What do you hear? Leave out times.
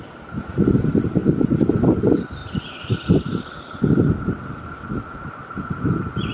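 Electric commuter train approaching and pulling in.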